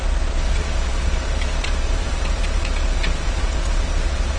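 A few faint, scattered clicks of a computer mouse and keyboard over a steady low electrical hum and hiss from the microphone.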